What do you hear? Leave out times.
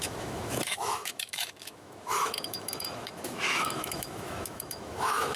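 A dry-tooling climber breathing hard through his moves.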